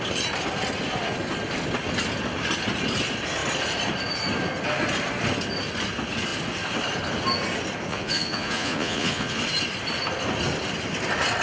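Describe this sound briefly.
Empty wheat wagons of a freight train rolling past, a steady clatter of steel wheels over the rails with short, high wheel squeals now and then.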